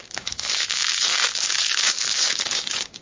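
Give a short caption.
Foil wrappers of Bowman Draft Jumbo baseball card packs crinkling as they are torn open and crumpled by hand.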